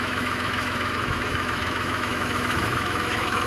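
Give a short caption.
Massey Ferguson 1035 DI tractor's three-cylinder diesel engine running steadily while its hydraulic lift tips a trolley loaded with soil.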